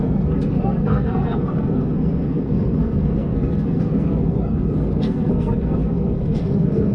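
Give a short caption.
Steady rumbling drone of a jet airliner's cabin in cruise, engine and airflow noise, with faint passenger voices in the background.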